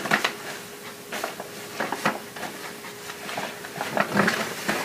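Carded wool batt being lifted off a drum carder: faint, irregular rustling and scratching as the fibres pull free of the carding cloth.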